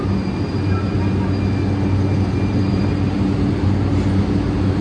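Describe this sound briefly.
JR East E131 series electric train humming steadily with a low electrical drone as it sets off from the platform.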